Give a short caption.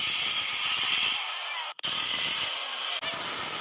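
Modified off-road 4x4 truck's engine revving hard, its pitch rising and falling, as the truck forces its way through grass and mud with its wheels spinning.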